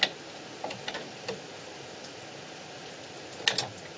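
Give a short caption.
Scattered clicks and clinks of pliers and brake parts as a return spring is hooked onto the shoes of an Invacar's rear drum brake.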